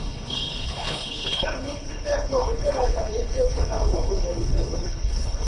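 A young child's high-pitched voice, heard for a few seconds starting about one and a half seconds in, over a low rumble on the microphone. There are brief high chirps about half a second in.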